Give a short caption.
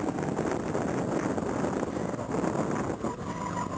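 Car engine running hard as the car is driven through an autocross cone course.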